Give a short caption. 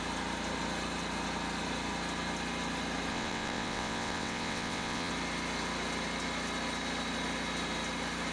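Huike HKS31G portable bandsaw mill's gasoline engine running steadily under load as the band blade is pushed through a log.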